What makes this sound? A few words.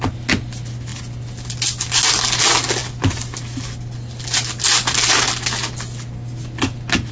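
card pack wrapper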